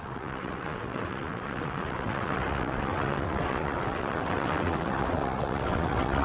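Steady rush of wind and tyre noise from a vehicle travelling on a wet road, growing slowly louder.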